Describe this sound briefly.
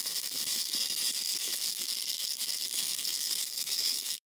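Stick-welding arc from a 7018 electrode.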